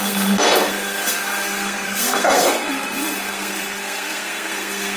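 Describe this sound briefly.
Automatic paper plate machine running: a steady motor hum.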